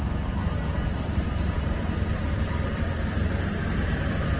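A steady, low engine rumble running evenly without changing.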